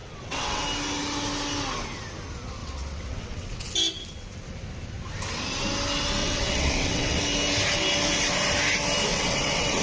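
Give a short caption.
Electric air blower running in three bursts to blow dust out of a speaker cabinet. At each burst its whine rises as the motor spins up and falls away as it is switched off.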